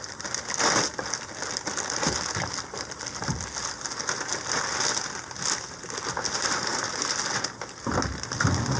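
Large clear plastic bag crinkling and rustling as a trolling motor is pulled out of it, with a few knocks near the end as the motor comes free.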